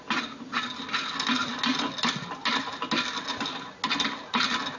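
Light metallic clicks and clinks, irregular at about three a second, as a lock nut is turned by hand onto the threaded steerer of a scooter fork, the headset's metal parts ringing briefly with each click.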